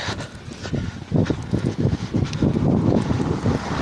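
Footsteps in snow, a quick run of about four steps a second, with wind rushing on the phone's microphone.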